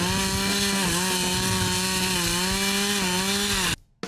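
Stihl two-stroke chainsaw running at high revs while cutting into a tree trunk, its pitch dipping briefly a few times as the chain bites into the wood. The saw cuts off abruptly near the end, and sharp drum hits follow.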